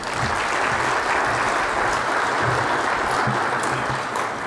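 Audience applauding in a large hall. The clapping starts at once, holds steady, and dies down near the end.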